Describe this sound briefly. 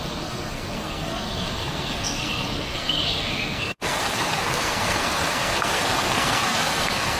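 Songbirds chirping over a steady background hiss.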